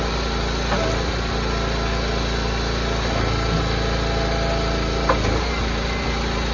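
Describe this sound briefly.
Gas engine of an Eastonmade Ultra hydraulic log splitter running steadily while it forces a large white oak block through the wedge. A few sharp cracks and knocks of the wood splitting and pieces dropping stand out.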